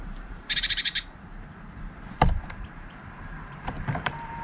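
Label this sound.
great tit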